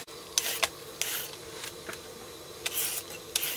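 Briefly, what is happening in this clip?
Knife chopping food on a cutting board.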